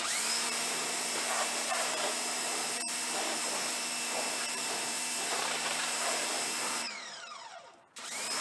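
Sun Joe SPX4001 electric pressure washer running with its trigger held: the steady whine of the electric motor and triplex swash-plate pump under the hiss of the water jet. About seven seconds in it shuts off, the whine falling in pitch as it spins down, then cuts back in briefly near the end.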